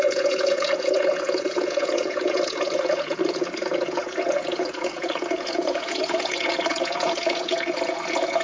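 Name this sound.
water pouring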